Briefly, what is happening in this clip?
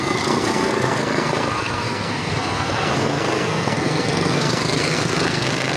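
Street traffic noise.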